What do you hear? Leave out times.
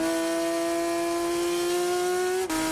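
A classic GT race car's engine heard from inside the cockpit at racing speed.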